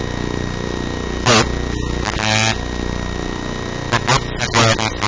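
A man's voice speaking in short phrases, with pauses between them, over a steady electrical hum.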